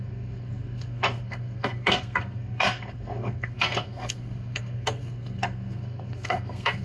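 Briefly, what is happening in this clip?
Belt tensioner assembly on a Mazda 2.5L four-cylinder engine being wiggled and pulled free of its mount by hand.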